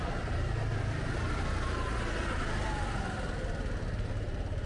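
A car's engine running close by on the street, growing louder and then easing off slightly as it passes, with a faint falling whine.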